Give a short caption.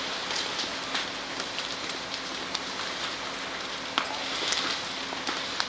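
A large building fire crackling steadily, with frequent sharp pops and snaps of burning timber.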